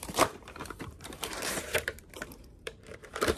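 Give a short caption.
Retail product packaging being opened by hand.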